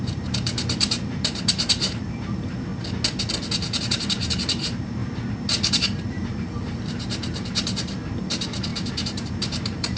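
A micro file rasping on the plastic hull of a model kit in about six short bursts of quick back-and-forth strokes, shaping a drilled-out window opening.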